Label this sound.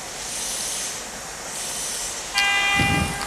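train horn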